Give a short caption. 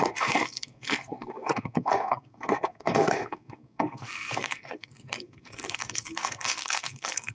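Trading-card packs in plastic wrappers and a cardboard hobby box being handled and opened by hand.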